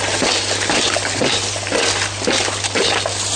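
Woody stems and roots of an old cayenne chilli bush cracking and snapping as it is wrenched out of the soil by hand, with rustling foliage: a string of sharp snaps about every half second.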